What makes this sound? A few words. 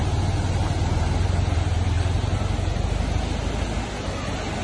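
truck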